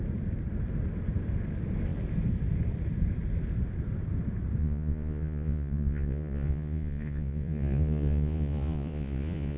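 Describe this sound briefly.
Steady rumble of air rushing over a camera microphone carried on a tandem paraglider in flight.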